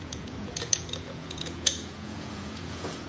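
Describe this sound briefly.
Scattered light clicks and clacks of agarwood bead bracelets being handled, over a steady low hum.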